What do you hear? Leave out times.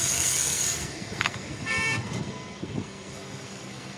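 Powertrac Euro 55 tractor's diesel engine idling steadily.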